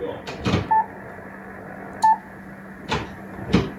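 Yaesu FT-991A transceiver giving two short key beeps a little over a second apart as its front-panel buttons are pressed, among soft clicks and taps of a finger on the panel and main dial. A faint low hum runs underneath.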